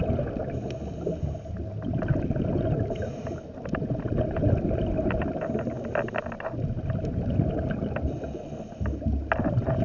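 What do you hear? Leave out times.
Scuba diver breathing through a regulator underwater, heard through a camera housing.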